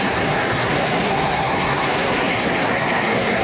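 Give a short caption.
Kawasaki Ninja 250 parallel-twin engine running while the bike is ridden on the road, its pitch drifting gently up and down, under a steady rush of wind noise on the microphone.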